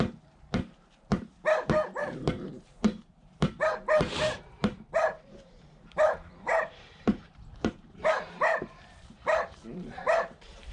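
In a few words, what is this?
hammer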